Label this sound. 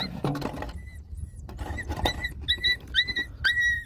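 puppy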